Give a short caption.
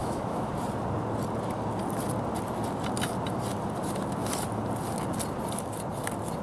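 A high-carbon steel trade knife shaving curls down a wooden stick to make a feather stick, a run of short, quick scraping strokes. Under it runs a steady, even rushing noise, which is the loudest part.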